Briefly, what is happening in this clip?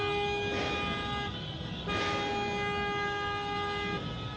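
Car horns honking in celebration.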